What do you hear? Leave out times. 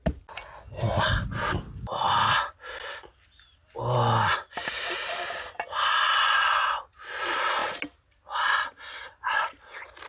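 Large knife scraping and slicing into the peel and flesh of a firm fruit in a series of short strokes.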